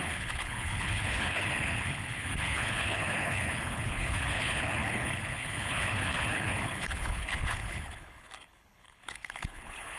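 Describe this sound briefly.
Wind rushing over a camera mounted on a paraglider wing.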